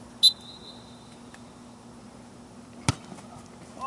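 A referee's whistle gives one short, steady blast about half a second in, signalling that the penalty kick may be taken. About three seconds in, the soccer ball is kicked once with a single sharp thud.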